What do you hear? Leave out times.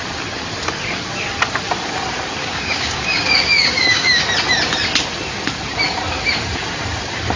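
Nimki dough frying in hot oil in an iron karahi, a steady sizzle, with a few sharp clicks of a slotted spoon against the wok.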